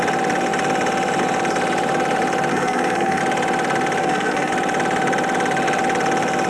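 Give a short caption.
Super 8 film projector running: a steady mechanical whir with a constant tone, unchanging throughout.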